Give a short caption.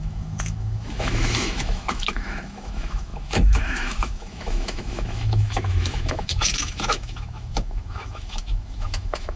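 Hands working an ignition switch loose from a steering column: irregular plastic clicks and rattles, with the key ring hanging from the ignition jangling.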